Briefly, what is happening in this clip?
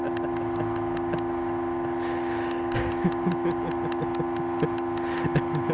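A steady drone of several held tones sounding together like a horn chord, with scattered clicks and crackles throughout.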